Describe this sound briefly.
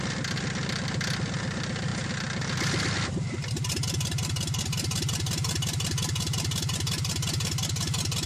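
1993 Chevrolet Z71's 5.7 L 350 V8 running, with a rapid clacking knock from a flexplate cracked all the way around its bolts.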